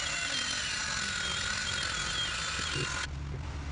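Handheld belt file running, its narrow abrasive belt grinding a beveled edge, with a steady high whine over a loud hiss. It cuts off suddenly about three seconds in.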